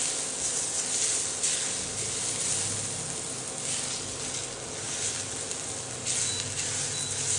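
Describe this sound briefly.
Minced garlic sizzling in hot oil in a stainless steel pan, stirred and scraped with a silicone spatula.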